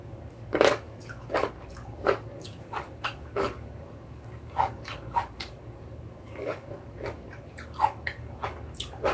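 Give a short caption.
Cherry tomatoes bitten and chewed close to the microphone: a long, irregular run of short sharp mouth clicks.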